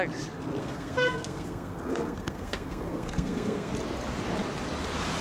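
A short, high horn toot about a second in, followed by steady road and traffic noise with scattered clicks.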